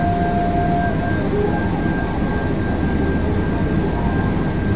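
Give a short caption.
Bus engine idling while the bus stands still, heard from inside the cabin as a steady low rumble, with a thin steady high tone running above it.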